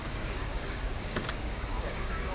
Löhrrondell, square, Koblenz, Deutschland - Löhrrondell 9
Binaural recording of the square. Second day, a saturday, ninth of several recordings to describe the square acoustically. On a bench, children's day, homeless people discussing.